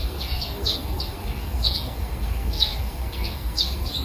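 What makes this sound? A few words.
bird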